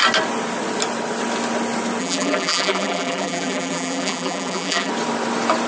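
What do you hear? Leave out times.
Workshop handling sounds: scattered knocks and clicks of wooden boards being moved and a table saw's rip fence being set, with the saw not running, over a faint steady hum.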